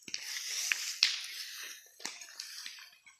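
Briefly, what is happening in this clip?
A homemade claw rake (cakar ayam) scraping through loose soil and dry debris in several rough strokes, with a few sharp clicks among them.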